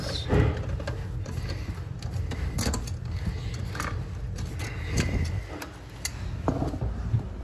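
Channel-lock pliers working a toilet's closet bolt at the base of the bowl: irregular metal clicks and scrapes, some sharp knocks among them.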